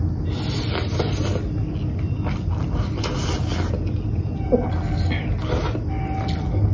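Noodles being slurped and eaten, with several hissy slurps and a sharp click of cutlery against the plate about four seconds in.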